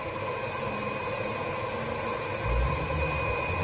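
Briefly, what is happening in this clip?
Filquip FVC-1 green coffee bean vacuum loader running with a steady rushing hiss.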